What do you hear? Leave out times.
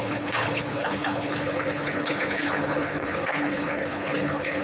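Sliced bitter gourd frying in hot oil in a kadhai, a steady sizzle, with a few sharp clinks of a steel slotted spoon against the pan as the slices are lifted out.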